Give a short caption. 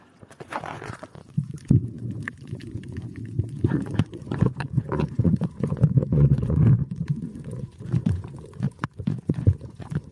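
Muffled underwater noise picked up by a camera below the sea surface: a low rumbling and gurgling that swells and fades in uneven pulses, with many sharp clicks and knocks scattered through it.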